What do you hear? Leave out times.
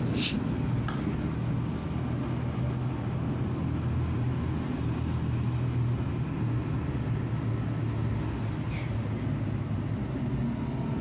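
Steady low running rumble of a city public-transport vehicle, heard from inside the passenger compartment.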